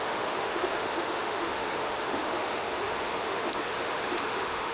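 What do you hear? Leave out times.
Shallow river running over stones through a riffle.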